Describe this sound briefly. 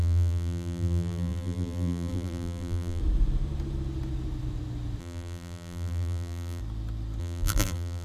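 Lamborghini Huracan Spyder's V10 engine heard from the open-top cabin.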